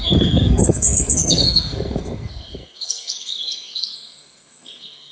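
Small birds chirping in short, high calls, several falling in pitch. For about the first three seconds a low rumbling noise lies under them, then it cuts off suddenly and only the birds remain, faint.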